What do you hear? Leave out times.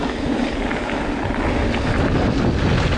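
Wind rushing over the microphone of a camera on a Trek Top Fuel full-suspension mountain bike.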